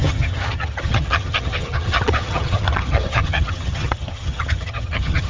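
A puppy panting in quick short breaths as it play-bites and tussles with a hand, over a low rumble and rustle from the camera being jostled close by.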